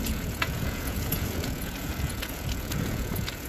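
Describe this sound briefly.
Tyres rolling along a rough paved footpath with a steady low rumble, and scattered light clicks and rattles from the ride.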